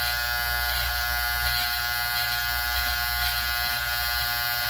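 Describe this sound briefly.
Electric hair clipper running with a steady hum as it is worked through a man's hair at the sideburn and temple.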